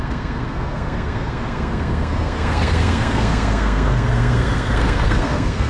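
Street traffic and road noise heard from a moving car: a steady low rumble with a hiss of tyres, growing louder about two and a half seconds in.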